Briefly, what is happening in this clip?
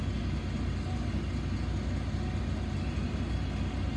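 Steady low rumble of a city bus's engine, heard from inside the bus.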